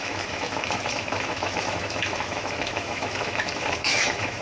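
Coconut-milk stew simmering in a wok, a steady bubbling hiss. About four seconds in, a spatula stirs through it with a brief scraping swish.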